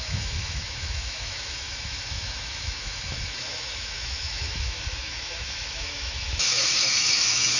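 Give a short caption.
Steady hiss of steam from ridable-scale live-steam locomotives.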